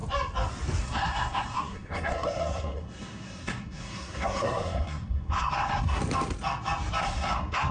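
Domestic geese calling in runs of quick, repeated honks, louder in the second half.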